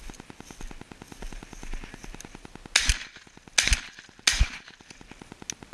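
Shotgun fired three times in quick succession, the shots under a second apart, with spent shells ejecting between them.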